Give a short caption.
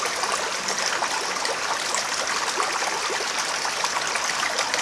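A small rocky stream flowing steadily, water splashing and trickling over a low cascade of stones into a pool.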